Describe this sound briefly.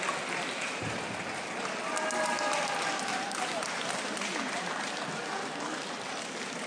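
Spectators applauding.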